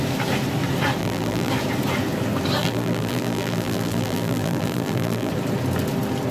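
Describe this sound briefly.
Metal wok ladle repeatedly scraping and clinking against a wok as egg-coated fried rice is stir-fried over low heat, with a steady sizzle and a low hum underneath.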